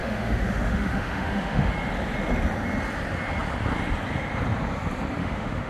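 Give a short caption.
Wind buffeting the microphone over the steady running sound of a Bombardier Flexity 2 tram.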